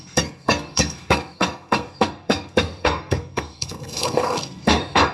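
Whole spices (black peppercorns, cloves, green and black cardamom) being pounded coarsely with a pestle in a stone mortar: steady strikes about three a second, a short break about four seconds in, then a few more strikes.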